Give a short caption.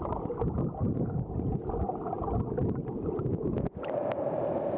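Muffled gurgling and sloshing of stream water with many small clicks.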